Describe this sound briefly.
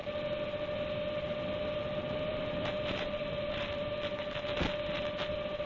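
Audio carried over an analog FPV video link: a steady whine over a hiss of static.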